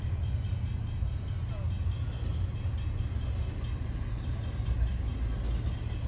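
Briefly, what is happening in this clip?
Florida East Coast intermodal freight train of container and trailer flatcars rolling past a grade crossing: a steady low rumble of wheels on rail.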